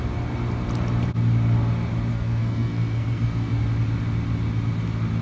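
A steady low mechanical hum, like a running motor, holds level throughout, over the soft sloshing of pool water as a person wades through it.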